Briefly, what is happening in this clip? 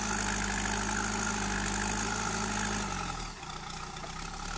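JCB 3DX backhoe loader's diesel engine working the front loader as it pushes and lifts soil.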